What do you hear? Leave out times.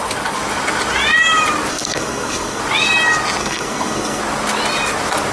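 Cat with a freshly caught rat, mewing.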